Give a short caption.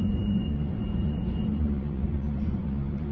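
Inside a slow MEI hydraulic elevator car on the way down: a steady low rumble of the car's travel, shaky and rattling.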